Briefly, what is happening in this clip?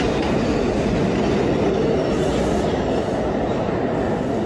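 New York City Subway train of R142-type cars running on the rails: a loud, steady rumble of wheels and motors.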